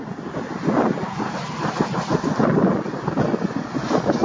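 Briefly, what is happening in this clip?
Convair 580's Allison turboprop engines on final approach and touchdown, their rumble rising and falling in gusts as wind buffets the microphone.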